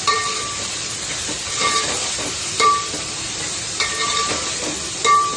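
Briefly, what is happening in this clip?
Chopped onions frying in oil in a metal pot with a steady sizzle.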